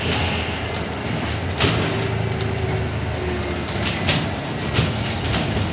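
London bus in motion, heard inside the passenger cabin: a steady engine and road rumble with a faint whine that comes and goes. Several knocks and rattles come from the bodywork, the sharpest about one and a half seconds in.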